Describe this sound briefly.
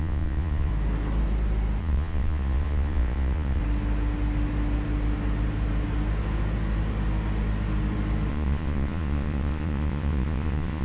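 Fishing netter's diesel engine running steadily at low revs as the boat comes alongside the quay.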